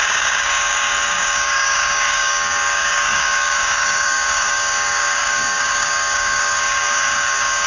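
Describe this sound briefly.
Nikon Z9 firing a continuous high-speed burst, its shutter sound repeating so fast, with the footage sped up fourfold, that it runs together into a steady buzz.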